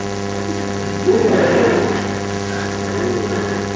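Steady electrical mains hum in the sound system, with a brief faint murmur about a second in.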